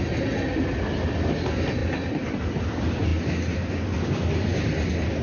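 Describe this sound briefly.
Freight train's tank cars and covered hoppers rolling past, a steady heavy rumble with wheels clacking over the rail joints.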